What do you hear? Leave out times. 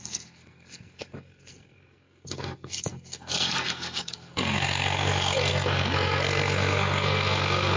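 Scattered rustles and clicks, like footsteps through dry wheat stubble.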